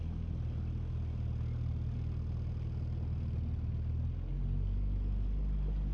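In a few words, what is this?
outboard motor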